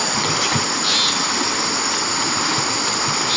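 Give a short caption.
A steady high drone of many insects over the continuous rush of flowing river water, with a few brief knocks.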